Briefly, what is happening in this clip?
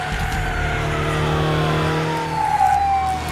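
Police car siren wailing over a steady engine hum.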